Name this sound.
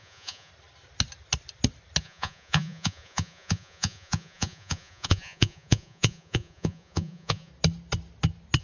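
tool strikes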